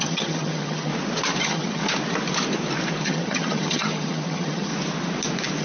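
Scattered light clicks and taps from hands handling long, thin LED light strips on a workbench mat, then two sharper clicks near the end as the cap of a felt-tip marker pen is pulled off.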